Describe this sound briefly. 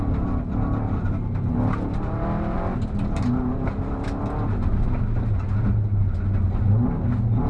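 Rally car engine heard from inside the cabin, revs climbing and dropping again and again through gear changes at full stage pace on gravel, with scattered sharp knocks and clatter over the steady road noise.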